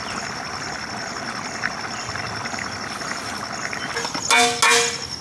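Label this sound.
cooking pot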